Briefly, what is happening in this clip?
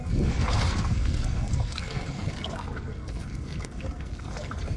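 Wind rumbling on the microphone and water washing against the breakwater rocks.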